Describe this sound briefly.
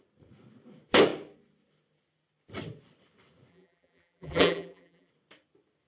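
Latex balloons popping under a stomping foot in socks.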